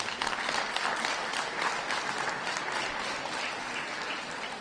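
Audience applauding: many hands clapping together in a dense, even clatter that slowly eases off toward the end.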